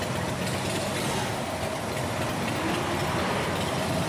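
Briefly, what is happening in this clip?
Busy city-street traffic: cars and heavier vehicles idling and creeping along in congestion.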